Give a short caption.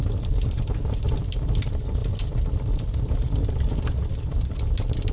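Split-log campfire burning: a steady low rumble of flame with irregular sharp crackles and pops from the wood.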